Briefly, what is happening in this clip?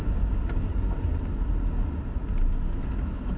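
Steady low rumble of a car driving on a rough, dusty unpaved road, heard from inside the cabin, with a few faint clicks of rattles.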